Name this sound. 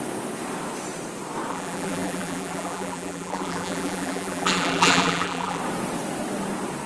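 rowing machine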